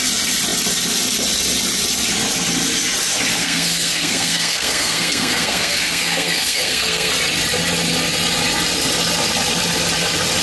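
Steady stream of water from a wall tap pouring into a steel pot of raw mutton pieces, splashing over the meat.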